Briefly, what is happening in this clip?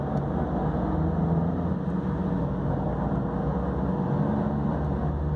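Light-rail train running, heard from inside the driver's cab: a steady rumble of traction motors and wheels on rails with a faint steady hum.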